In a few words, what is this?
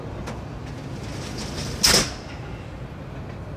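roller shutter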